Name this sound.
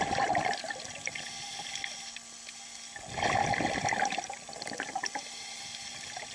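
scuba bubbles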